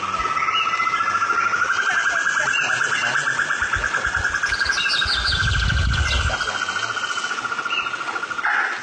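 A bird's long, rapid trill, held at one steady pitch that lifts slightly about two seconds in and stops shortly before the end. A brief low rumble comes about six seconds in.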